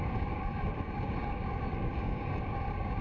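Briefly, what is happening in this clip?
Steady wind rush over an action camera's microphone on a bicycle descending a mountain road at about 50–60 km/h, with a faint steady hum under it.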